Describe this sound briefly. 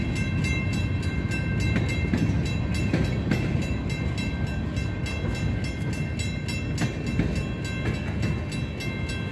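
Freight train of boxcars and covered hoppers rolling past close by: a steady rumble of steel wheels on rail with rapid clicking, and thin high-pitched squeal tones over it.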